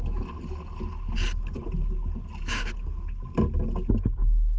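Sea water against the hull of a small outrigger boat over a steady low rumble. There are two short hissing bursts, about a second and a half and nearly three seconds in, and a few knocks near the end.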